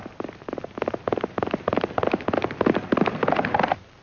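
Galloping hoofbeats: a fast run of hoof strikes that grows louder toward the end and cuts off suddenly.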